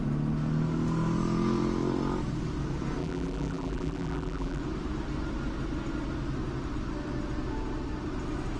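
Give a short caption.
Steady low rumble of car and road noise while driving in city traffic.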